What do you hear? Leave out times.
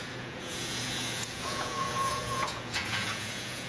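Automatic wire mesh roll welding machine running: a steady hum under hissing noise.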